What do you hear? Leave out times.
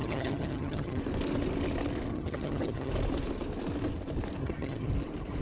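Vitus Nucleus mountain bike rolling fast down a packed-dirt trail: a continuous rumble of knobby tyres on dirt and leaves, with small knocks and rattles from the bike over bumps and wind buffeting the microphone.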